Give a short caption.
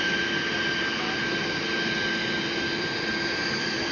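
Gulfstream G550 business jet's twin Rolls-Royce BR710 turbofans running at taxi power.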